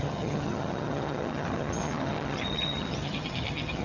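Birds calling over a steady wash of outdoor noise: a short whistle about halfway through, then a held note and a quick run of repeated chirps near the end.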